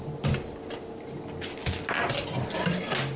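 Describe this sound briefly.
Light metallic clicks and clinks as the LCD panel of a Dell Vostro 1520 laptop, in its metal side brackets, is worked loose and tipped out of the display lid.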